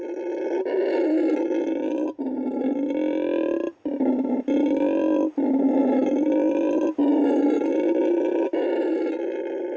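Howler monkey roaring: a long, deep, continuous roar broken by several brief gaps, fading near the end.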